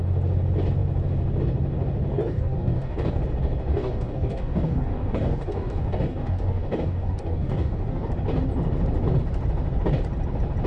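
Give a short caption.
KiHa 187 series diesel railcar running along the line: the low drone of its diesel engine with irregular clicks and clatter of the wheels over rail joints.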